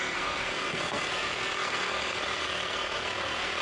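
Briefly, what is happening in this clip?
Small portable air compressor running steadily, building tank pressure close to its 100 psi cut-off.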